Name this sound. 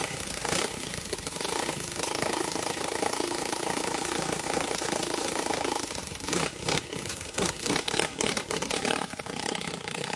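motorcycle engine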